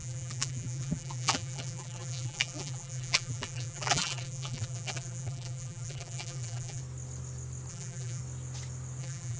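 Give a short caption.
Insects chirring steadily at a high pitch over a steady low hum.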